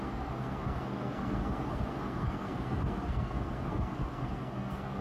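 Steady low hum and rumble of background noise, with no clear events.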